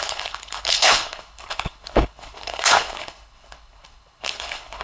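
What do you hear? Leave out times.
A basketball card pack's wrapper crinkling and tearing as it is opened by hand, in several short bursts.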